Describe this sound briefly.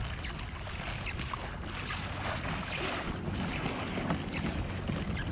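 Water splashing and rushing along the hull of a moving sit-on-top fishing kayak, in irregular surges, with wind buffeting the microphone.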